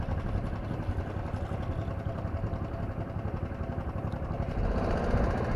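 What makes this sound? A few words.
boat engine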